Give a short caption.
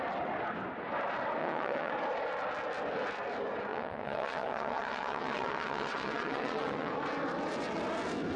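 Eurofighter Typhoon's twin jet engines, loud and continuous throughout, as the fighter climbs away.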